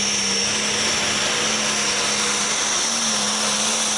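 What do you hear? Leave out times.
Turbocharged diesel pro stock pulling tractor running flat out under load, a steady loud engine note with a high turbo whine over it; the pitch sags a little as it pulls.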